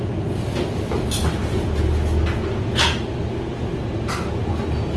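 Eating noises at a meal table: a few short, sharp clicks and cracks, the clearest about three seconds in, over a steady low hum.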